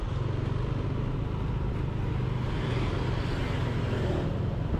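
A car driving along a street: steady engine hum and road noise.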